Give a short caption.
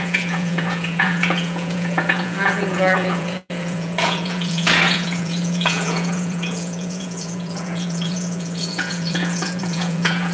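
Food frying in a large aluminium pot on a gas burner, with a utensil stirring and knocking against the pot.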